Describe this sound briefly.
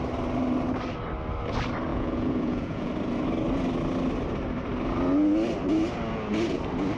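Honda CR250R dirt bike's 250cc two-stroke single-cylinder engine running under way, its pitch rising and falling as the throttle is worked.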